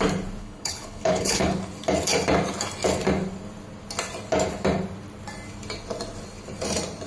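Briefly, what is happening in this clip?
Steel spoon stirring sugar and water in a stainless steel pot, scraping and clinking against the pot's sides and bottom at irregular intervals while the sugar dissolves into syrup.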